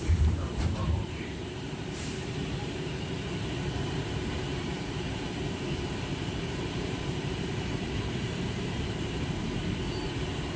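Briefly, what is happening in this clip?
A TrolZa-62052.02 electric trolleybus on the move, heard from inside the cabin: a steady low running rumble with a faint whine.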